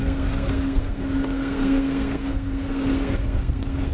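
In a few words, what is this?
jet engine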